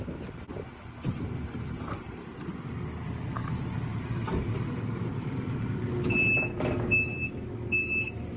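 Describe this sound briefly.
Takeuchi TL12V2 compact track loader's diesel engine running while the machine moves.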